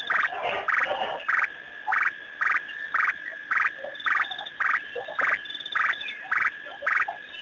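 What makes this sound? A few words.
frog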